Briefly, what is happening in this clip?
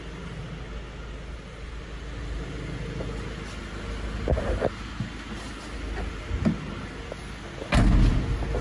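Doors of a 1998 Honda StepWgn minivan being shut.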